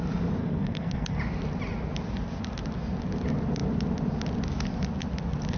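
Small tinder fire of burning shredded Gorilla Tape and tampon crackling under a twig bundle held over it: scattered, irregular sharp pops and snaps over a low steady rumble.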